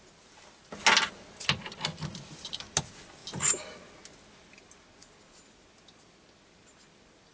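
A quick run of sharp metallic clicks and clanks from about one to four seconds in, as the machined bearing housing is taken off the stopped lathe and handled, followed by a few faint ticks.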